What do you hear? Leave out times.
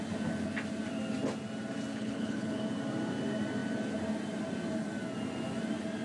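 Volvo 3329FM feller buncher's diesel engine running steadily under load, with hydraulic whine that shifts in pitch as the Satco 630 felling head is worked. A few short sharp knocks.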